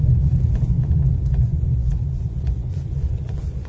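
Low, steady rumble of a car's engine and tyres on the road, heard from inside the moving car's cabin.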